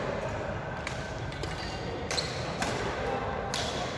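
Badminton rackets striking a shuttlecock: several sharp smacks at irregular intervals, the loudest near the middle, echoing in a large sports hall.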